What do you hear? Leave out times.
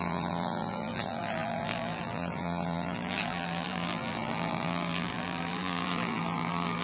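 Backpack brush cutter engine running at high revs as its blade cuts grass, the pitch dipping briefly a couple of times. The engine, which had been faltering before, is running properly again.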